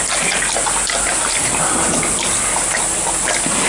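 A bear eating grain porridge from a bowl, with irregular short chewing clicks and smacks.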